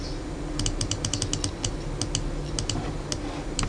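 Sharp clicking at a computer: a quick run of about ten clicks about a second in, then a few scattered single clicks, over a low steady hum.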